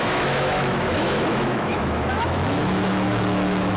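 Bulldozer monster truck's engine running and revving as it drives across the arena floor, very loud on the recording.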